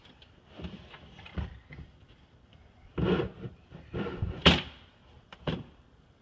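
Wooden latch board knocking and scraping against a wooden shelf as it is pulled out and set down: a handful of separate knocks and short scrapes, the loudest just under four and a half seconds in.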